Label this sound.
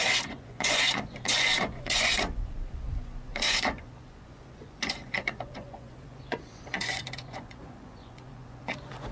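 ratchet wrench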